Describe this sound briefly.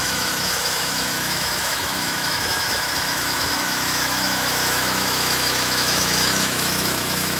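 Small petrol engine on a stone-picker attachment running steadily at idle.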